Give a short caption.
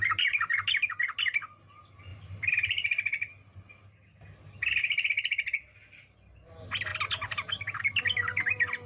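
Yellow-vented bulbul (trucukan) calling in about a dozen short bursts of rapid, chattering notes with brief pauses between them. It is offered as a female's breeding-season call to draw and excite males.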